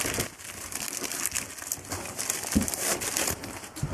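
Plastic seal wrapper being pulled off a magazine, crinkling and rustling throughout.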